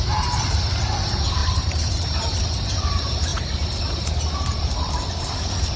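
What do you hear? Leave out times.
Outdoor ambience of a leafy garden: a steady high insect drone with scattered short bird chirps throughout, over a low rumble.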